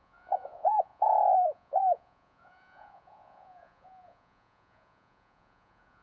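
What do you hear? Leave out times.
Spotted dove giving its calling coo.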